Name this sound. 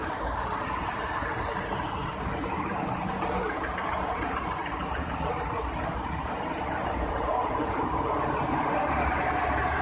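background noise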